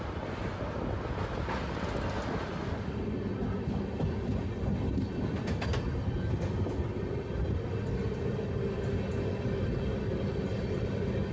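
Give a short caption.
Passenger express train running, heard from on board: a steady rumble of steel wheels on the rails.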